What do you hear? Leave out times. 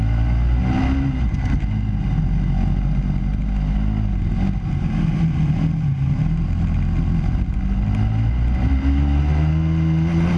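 Racing kart engine heard from onboard.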